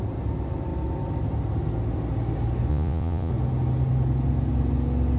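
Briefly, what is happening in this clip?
Heavy cargo truck's engine running steadily, heard from inside the cab on a mountain descent.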